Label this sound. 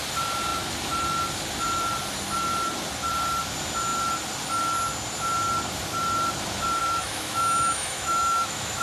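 backup alarm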